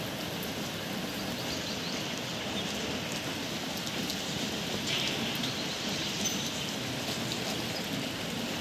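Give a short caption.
Steady rain falling, with a few sharper drop hits close by.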